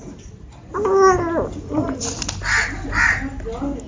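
A baby's short pitched coo about a second in, rising then falling, followed by softer babbling sounds.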